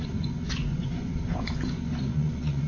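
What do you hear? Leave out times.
A person chewing and biting pizza close to the microphone, with scattered small wet mouth clicks, over a steady low hum.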